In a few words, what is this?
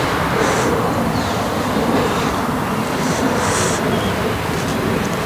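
wind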